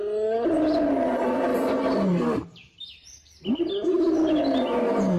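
White lion roaring: two long calls, the second starting about three and a half seconds in, each dropping in pitch at its end.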